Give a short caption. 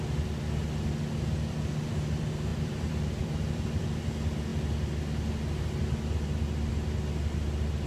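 Cabin drone of a 1998 Cessna 172R in flight, its four-cylinder Lycoming engine and propeller running at a steady, unchanging pitch, heard from inside the cockpit.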